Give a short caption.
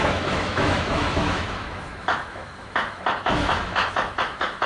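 Celebratory gunfire fired into the air, heard from inside a room.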